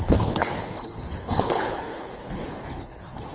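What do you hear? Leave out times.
Squash rally: the rubber ball is struck by rackets and smacks off the court walls again and again, each hit ringing in the walled court.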